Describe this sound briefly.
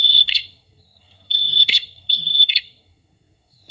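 Ashy tailorbird (red-headed prenjak) calling.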